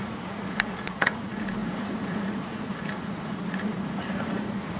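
Bicycle riding along a paved road: a steady low hum, with a quick cluster of sharp clicks about a second in.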